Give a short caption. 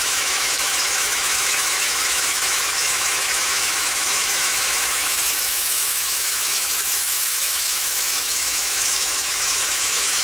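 Oily spiced yogurt and tomato sauce sizzling in a pot on high heat as it comes up toward the boil.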